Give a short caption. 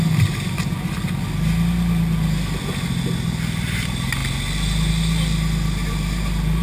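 A vehicle engine running steadily, its pitch stepping up and down a few times, with a few short clicks or knocks.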